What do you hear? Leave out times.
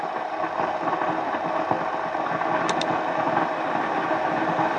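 Tommee Tippee electric steam steriliser running: water boiling into steam under the closed dome, a steady crackling hiss that slowly grows louder.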